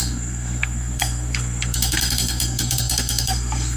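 Clicks from a computer mouse and keyboard as the Photoshop pen tool places path points: a couple of single clicks, then a fast run of about fifteen clicks lasting a second and a half. A faint steady electrical hum runs underneath.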